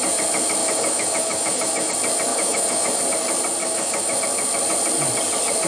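Milling machine fly cutter taking a light facing cut across a metal plate, with the spindle motor, its variable frequency drive and the power feed running. A steady machine noise carries a faint regular tick about five times a second.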